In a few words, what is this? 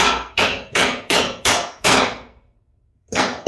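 hammer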